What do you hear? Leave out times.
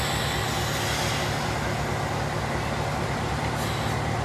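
A railroad locomotive engine running steadily with a low rumble.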